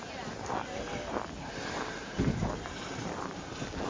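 Outdoor street ambience with faint voices of people nearby and a steady background hiss; a short low rumble of wind on the microphone comes about halfway through.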